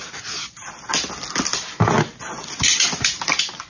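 Cardboard box being opened by hand: its taped flaps are pulled up and folded back, with irregular scraping and crackling of cardboard and packing.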